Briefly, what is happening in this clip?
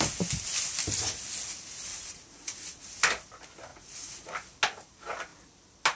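Goats jostling in straw bedding: rustling straw with scattered sharp knocks and clicks.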